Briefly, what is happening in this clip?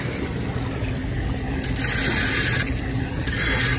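Water trickling into a clogged storm drain, with several bouts of a small rake scraping and splashing through wet leaves and muck at the grate.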